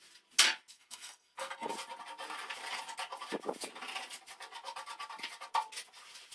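Uneven scraping and rubbing against a hard surface by hand, with a sharp knock just under half a second in and another near the end.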